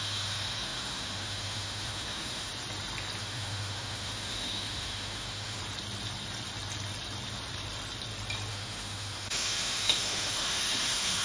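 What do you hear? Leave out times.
Chopped aromatics sizzling in hot oil in a wok while a metal spatula stirs and scrapes them.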